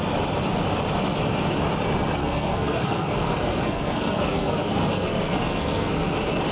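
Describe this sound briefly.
Steady road and engine noise inside a moving car's cabin.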